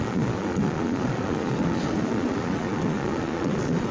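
Steady background hiss, with faint scattered ticks of a pen tapping and scratching on an interactive whiteboard's screen as words are written.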